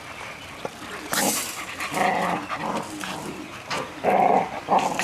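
Six-week-old golden retriever puppies growling and yipping in play, in short bursts, the loudest cluster about four seconds in.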